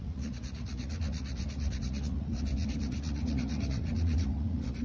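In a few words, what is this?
marker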